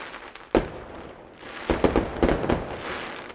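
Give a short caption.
Fireworks going off.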